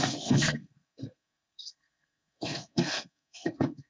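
A cardboard shipping case of card boxes being shifted and handled on a table: a loud scraping thump at the start, then a few light knocks and taps on the box.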